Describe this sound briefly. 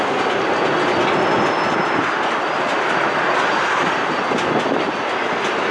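Loaded Norfolk Southern coal hopper cars rolling slowly: a steady rumble and rattle of wheels on rail, with a faint thin squeal held above it.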